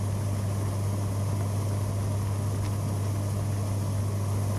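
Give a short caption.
Jon boat's motor running at a steady pace, with wind and water rushing past.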